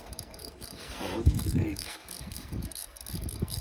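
A brief vocal sound from a person about a second in, with a sharp knock about one and a half seconds in, over a low rumble.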